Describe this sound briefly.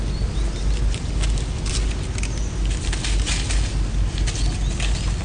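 Dry fallen leaves rustling and crackling under young macaques wrestling and scuffling.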